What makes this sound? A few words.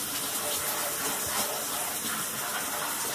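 shower spray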